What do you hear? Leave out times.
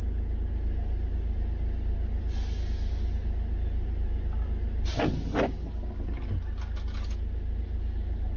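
Steady low rumble of a car standing at an intersection, heard from inside the cabin.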